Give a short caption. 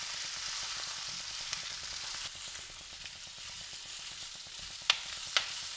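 Soya chunks, onion and capsicum sizzling as they fry in a nonstick wok, stirred with a spatula.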